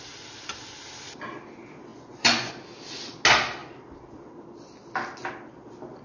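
Hash browns sizzling in oil in a frying pan for about the first second and a half, cutting off suddenly; then a few separate knocks, the loudest about three and a half seconds in.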